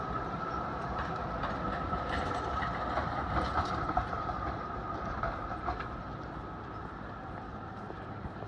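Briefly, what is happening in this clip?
Melbourne trams running along city streets, with a steady high motor whine and scattered clicks from the wheels on the rails.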